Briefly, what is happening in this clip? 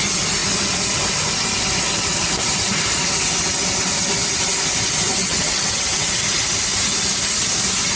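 Plasma torch of a CNC pipe-intersection cutting machine cutting through a pipe: a steady hiss, with a faint steady hum underneath.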